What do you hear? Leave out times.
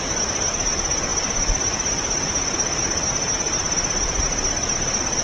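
Insect chorus, a steady high-pitched trill with no pauses, over the even hiss of a trail camera's microphone.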